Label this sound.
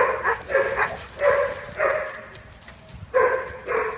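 dog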